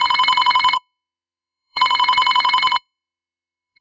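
Telephone ringing: two rings, each about a second long with a fast trill, a second apart.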